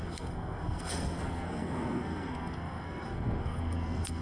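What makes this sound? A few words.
engine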